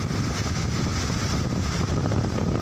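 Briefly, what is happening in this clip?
A vehicle on the move: its engine runs steadily under heavy wind rumble on the microphone.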